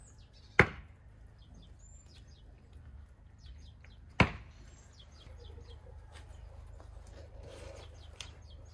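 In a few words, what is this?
knock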